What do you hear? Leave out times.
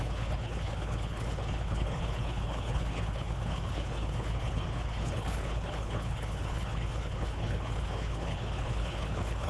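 Loud, steady low hum of running machinery, unchanging throughout, with a couple of faint high clicks.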